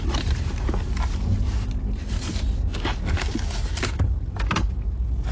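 Low steady rumble of a car in motion heard from inside the cabin, with scattered close clicks and knocks over it, the sharpest between about two and a half and four and a half seconds in.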